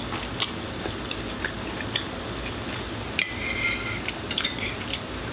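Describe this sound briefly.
Eating at the table: a fork and spoon clink and scrape on ceramic plates, with mouth sounds of slurping and chewing noodles and rice, over the steady hum of a loud air conditioner.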